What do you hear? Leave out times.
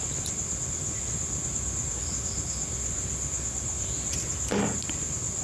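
Crickets trilling steadily at a high pitch behind a low room hum.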